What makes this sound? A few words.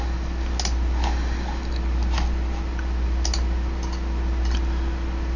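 computer keyboard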